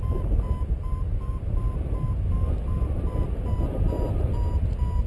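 Paragliding variometer beeping about four times a second at a steady pitch: the climb tone that signals rising air. Wind rumbles on the microphone underneath.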